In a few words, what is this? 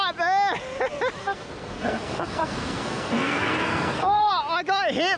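shouting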